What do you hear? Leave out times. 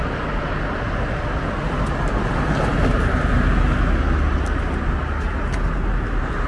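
Road traffic on a seafront street: a steady rumble of cars.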